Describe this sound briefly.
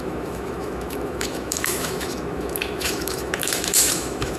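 Fingers pressing and poking soft slime in a plastic tub, making irregular sticky clicks and small popping squelches.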